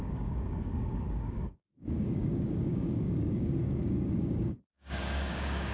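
Airliner noise in three short clips, each cut off by a brief silence: a low rumble by night near a taxiing jet, then the steady rumble of the jet engines heard in the cabin over the wing in flight, then a steady low hum with hiss beside a parked airliner on the apron.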